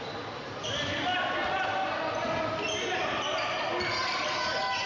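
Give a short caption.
Basketball dribbled on a hardwood gym floor during a game, with players' and spectators' voices calling out throughout and echoing in the large hall.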